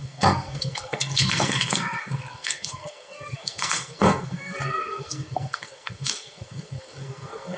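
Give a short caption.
Slotted spatula scraping and knocking against a stainless steel pot as thick milky custard vermicelli is poured out into a glass bowl, with a few sharp scrapes and clicks between quieter stretches.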